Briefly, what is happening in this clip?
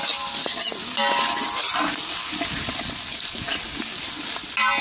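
Shallots, tomatoes, garlic and curry leaves sizzling in hot oil in an aluminium pot as a steel ladle stirs and scrapes through them.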